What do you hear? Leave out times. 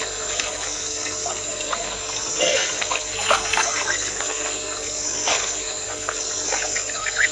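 Wild birds chirping and calling in short scattered bursts over a constant hum and hiss.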